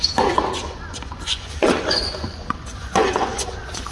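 Tennis balls struck by rackets in a baseline rally on a hard court: three sharp hits about a second and a half apart, each echoing briefly off the empty stadium stands, with short high squeaks between them.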